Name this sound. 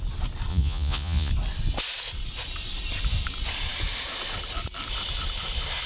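spray bottle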